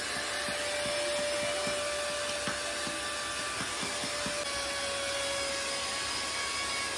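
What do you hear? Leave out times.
A 5-in-1 hot air brush styler, a Dyson copy, blowing steadily with a constant whine as it is brushed through long hair.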